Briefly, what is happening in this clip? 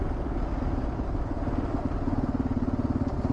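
Adventure motorcycle's engine running at cruising speed under wind noise and road rumble from a gravel road.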